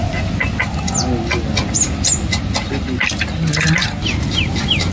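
Birds chirping and clucking, with short falling chirps and many sharp clicks scattered through, over a steady low background rumble.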